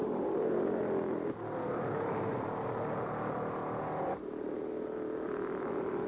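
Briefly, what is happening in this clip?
Engines of 500 cc Formula 3 racing cars at speed, the note rising and falling as they accelerate and lift through the corners.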